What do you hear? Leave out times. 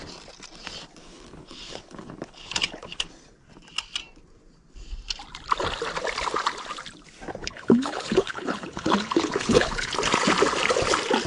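Water splashing and sloshing in irregular spells.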